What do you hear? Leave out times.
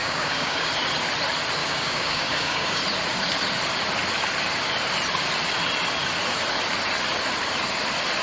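Steady outdoor ambient hiss.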